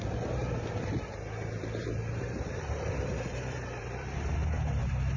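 Engine of an off-road 4x4 running under load as a red Toyota FJ Cruiser is dragged through deep snow on a tow strap, a low steady hum that grows louder about four seconds in.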